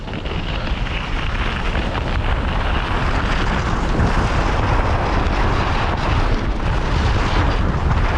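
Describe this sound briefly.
Wind buffeting an action camera's microphone while skiing fast downhill, with the hiss of skis on snow.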